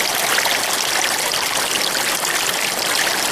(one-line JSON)
{"title": "sent at 13.07.2010 08:27", "date": "2006-04-16 13:15:00", "description": "Gurgle of Water at Seven Sisters Falls", "latitude": "50.11", "longitude": "-96.02", "altitude": "269", "timezone": "America/Winnipeg"}